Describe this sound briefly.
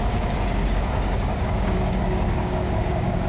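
Heavy diesel engines of a truck and a mobile crane running steadily.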